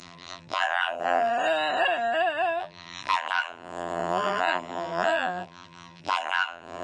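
Small long-haired dog barking and then whining in long, wavering, up-and-down tones, three times over. It is a demanding, begging vocalisation aimed at getting a share of its owner's food.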